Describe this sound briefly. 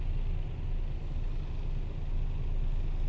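Diesel truck engine idling, a steady low rumble.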